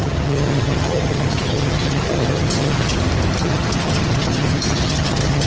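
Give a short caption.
Two-wheeled handcart rattling and clattering as it is pushed along a wet street.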